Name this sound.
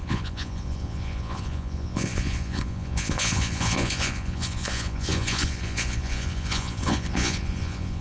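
handling noise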